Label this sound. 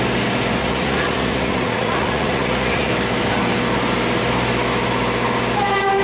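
train horn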